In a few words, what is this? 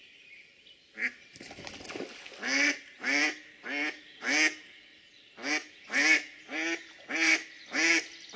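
duck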